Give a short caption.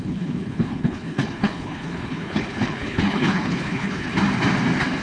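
British Rail Class 33 'Crompton' diesel locomotive passing with a train of coaches: its Sulzer eight-cylinder engine working under load over clickety-clack wheel noise.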